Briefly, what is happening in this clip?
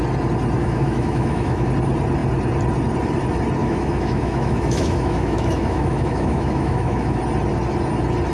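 Steady engine drone and road noise inside a moving truck's cab.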